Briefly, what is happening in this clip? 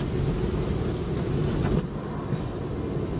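Automatic car wash running over a car: a steady, loud rush of water spray and machinery.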